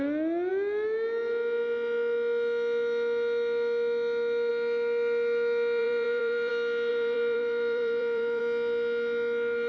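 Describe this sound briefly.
Sentry 3V8-H outdoor warning siren sounding a short steady alert test.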